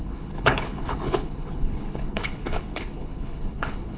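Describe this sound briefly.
A tarot deck shuffled by hand over a wooden table: a continuous run of soft card flicks and slides.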